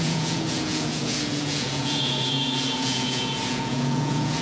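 CNC wood router carving: a rasping cutting hiss that pulses a few times a second, over a steady whine and low motor tones that shift in pitch in steps as the machine moves.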